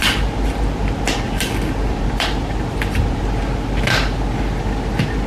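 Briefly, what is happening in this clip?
Irregular light clicks and taps as small hard objects are handled, a couple of dozen spread unevenly with a few sharper knocks among them.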